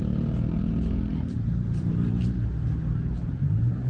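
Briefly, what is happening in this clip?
A road vehicle's engine revving and accelerating on the street alongside, loud.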